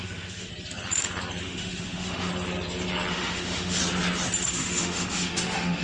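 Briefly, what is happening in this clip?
Flannel cloth rubbed fast back and forth along a coin-metal chain on a bench to buff it to a shine.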